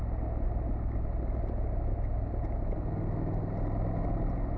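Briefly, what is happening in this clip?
A 2014 Honda NC750S's parallel-twin engine running as the motorcycle is ridden at road speed, with a steady low rumble of wind and road noise on the microphone.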